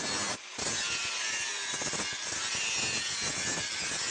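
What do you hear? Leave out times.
Angle grinder with a flap disc grinding a steel knife blank, the disc running steadily against the metal.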